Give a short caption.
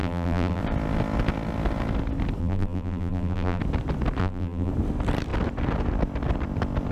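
Yamaha YZF-R125's 125 cc single-cylinder four-stroke engine running under way at a steady cruise.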